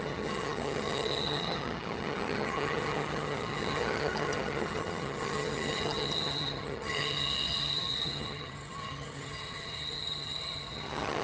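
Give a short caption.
An LNER Azuma passenger train passes close by.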